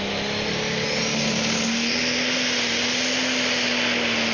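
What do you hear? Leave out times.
Turbocharged diesel engine of a pro stock pulling tractor.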